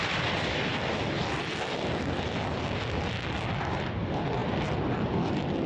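F-15 fighter jet's twin engines at takeoff power during the takeoff roll: a loud, steady jet roar.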